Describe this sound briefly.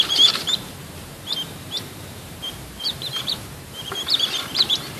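Several king quail (Chinese painted quail) chicks peeping.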